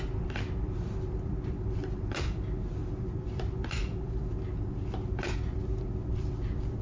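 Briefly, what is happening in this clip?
Trading cards being flipped one at a time through a stack of Upper Deck hockey cards in gloved hands, each card giving a short sharp snap, about ten over the stretch at uneven intervals. A steady low hum runs underneath.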